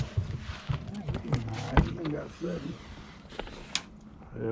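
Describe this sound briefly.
Low, indistinct voices and laughter close to the microphone, mixed with scattered handling clicks and knocks.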